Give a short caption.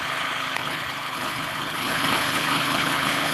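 MultiPro GGA-3900 petrol generator running steadily while powering an inverter welder.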